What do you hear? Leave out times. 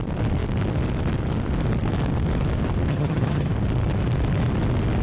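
Wind rushing over an exposed camera microphone, mixed with the engine and road noise of a Can-Am being ridden steadily at road speed. The sound is loud and unbroken.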